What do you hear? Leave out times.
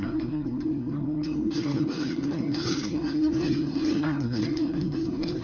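Hands pressing and shaping modelling clay on a foil tray: soft rustling and faint crinkling over a steady low hum.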